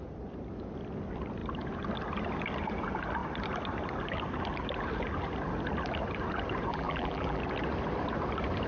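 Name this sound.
water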